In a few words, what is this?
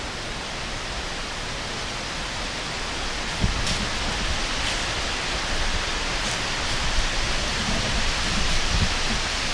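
wind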